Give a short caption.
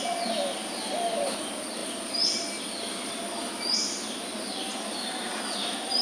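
Birdsong ambience.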